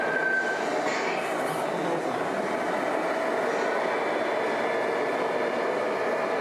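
Radio-controlled scale semi-truck driving slowly, a steady rumbling noise, with a brief high squeak about half a second in.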